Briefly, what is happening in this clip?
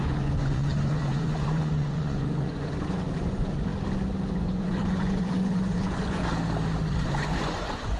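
Wind buffeting the microphone over small waves on open water, a dense rumbling noise.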